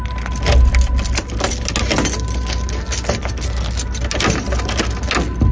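Keys on a keyring jangling and a key clicking and grating in an old door lock as it is unlocked, with sharp clicks about half a second in and again near the end, over a steady low rumble.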